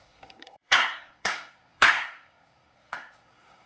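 Four sharp hand smacks in quick succession, each with a short ringing tail in a small room. The third, about two seconds in, is the loudest and the last is fainter.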